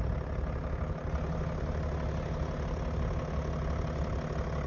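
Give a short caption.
BMW 730d's six-cylinder diesel engine idling steadily while the car creeps slowly out of its parking space and back in under remote control parking.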